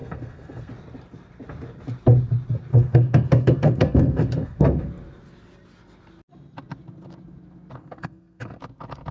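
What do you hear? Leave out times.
Hand tools and metal parts being worked while an LG direct-drive washer motor is taken apart.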